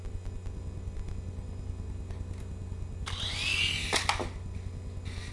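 Small electric RC helicopter's motor and rotor buzzing steadily in flight, with a brief louder rush of noise and a sharp click about three to three and a half seconds in.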